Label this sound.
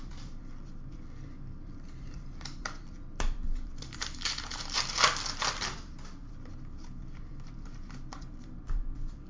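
card pack wrapper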